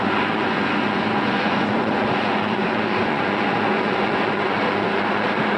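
Engines of two Lamborghini tractors, a Formula 115 and a Racing 165, running steadily under load as they pull a seven-furrow plough in tandem; a continuous engine drone with a steady hum.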